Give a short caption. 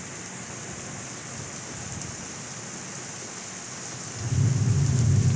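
Heavy thunderstorm downpour hissing steadily on pavement.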